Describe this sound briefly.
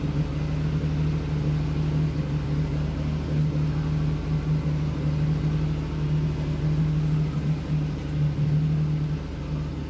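Fishing boat's engine running steadily under way, a loud constant low drone, with water rushing in the wake behind the stern.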